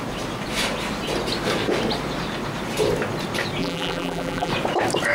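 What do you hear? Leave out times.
Domestic chicken chicks peeping faintly now and then over a quiet background.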